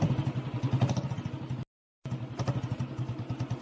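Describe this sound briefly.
Motorcycle engine running with a rapid, even pulsing.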